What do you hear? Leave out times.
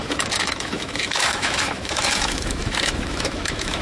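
Coffee-making handling sounds in a small space: a few sharp clicks and knocks, and stretches of crinkling as a coffee bag is handled and opened, over a steady low background noise.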